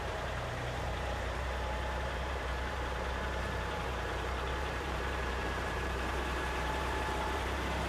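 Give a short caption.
Diesel engines of big-rig semi tractors, among them a long-hood Peterbilt, idling and running at low speed as they manoeuvre. The sound is steady and loud.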